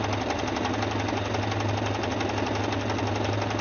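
Singer 8280 electric sewing machine running steadily at speed, stitching a zigzag picot edge with the picot foot: a rapid, even needle clatter over a steady low hum.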